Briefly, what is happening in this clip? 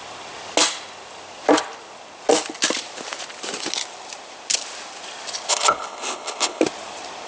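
Hatchet striking a stick of firewood stood upright on a log, splitting it.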